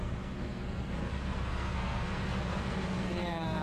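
Mercury 60 outboard motor running steadily, with water and wind wash over it. About three seconds in, its pitch rises and then levels off as the motor speeds up.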